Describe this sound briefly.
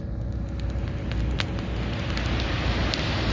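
Seaside ambience of surf and wind noise that changes at each cut.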